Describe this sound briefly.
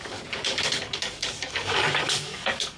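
Thin cedar strips clattering, knocking and sliding against each other and a table saw's steel top as they are lined up and stood on edge into a bundle. Irregular clicks and wooden knocks come in bursts, with scraping between them.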